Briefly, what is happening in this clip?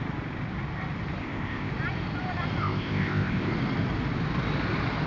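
Steady road noise from a motorcycle riding through congested street traffic: its engine running.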